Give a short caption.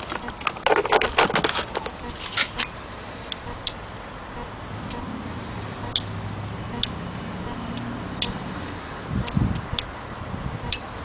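Sharp clicks and knocks.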